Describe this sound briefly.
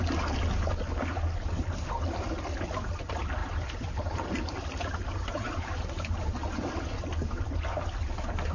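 Kayak paddle strokes splashing and dripping in choppy lake water, with a steady wind rumble on the microphone.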